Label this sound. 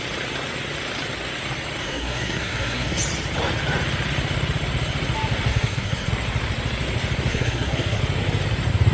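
engine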